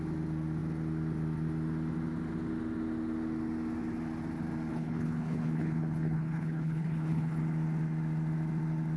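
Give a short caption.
Steady machine drone.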